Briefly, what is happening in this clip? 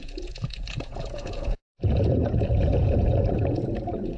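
Scuba diving heard from underwater.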